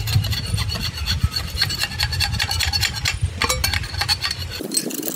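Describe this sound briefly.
Electric angle grinder with a wire wheel stripping paint from a steel bicycle fork: a steady motor whine over a harsh grinding hiss, its pitch shifting a few times.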